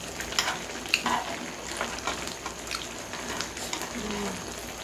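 Kimchi hotpot bubbling steadily in its pot, with scattered short clicks and smacks of eating.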